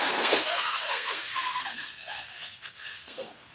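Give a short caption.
A long, slow breath blown out through pursed lips, close to the microphone.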